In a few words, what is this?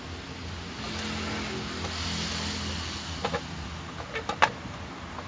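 amplifier parts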